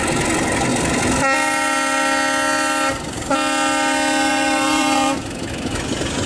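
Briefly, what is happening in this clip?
ČKD T669-type diesel locomotive running.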